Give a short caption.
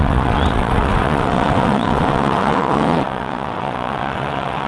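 Road traffic noise: vehicles passing on an open road as groups of road cyclists ride by, a steady rushing sound that changes abruptly a few times.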